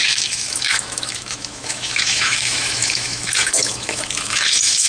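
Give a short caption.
A halved orange squeezed by hand over a bowl: wet squelches of pulp and peel.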